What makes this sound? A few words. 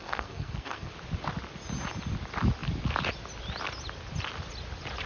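footsteps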